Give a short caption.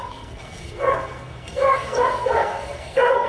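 Small dog riding in a bicycle's front basket, barking and yipping in a string of about six short high calls.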